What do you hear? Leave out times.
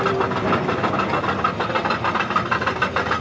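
A demolition derby vehicle's engine running at idle with a fast, ticking pulse.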